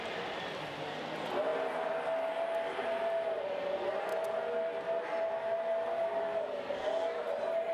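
HO-scale model freight train running past, with a steady whining tone that starts about one and a half seconds in and dips slightly in pitch twice, over a background of crowd chatter.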